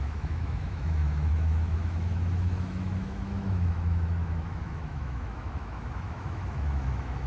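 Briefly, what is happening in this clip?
Road vehicle engines.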